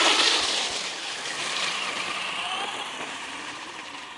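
Traxxas Stampede RC monster truck accelerating away over icy, slushy pavement. A rising motor whine and tyre hiss are loudest at the start, then fade steadily as the truck drives off.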